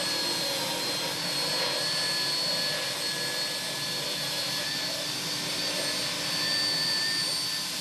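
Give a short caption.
Upholstery extractor's vacuum motor running steadily.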